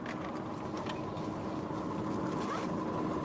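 Fabric rustling and scraping as a hand-held camera brushes against berth curtains and clothing in the aisle of a sleeper bus, with a few sharp clicks, over a faint steady hum in the bus cabin.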